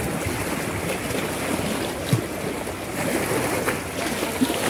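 Small waves washing over shoreline rocks: a faint, steady wash of sea water with a couple of small knocks.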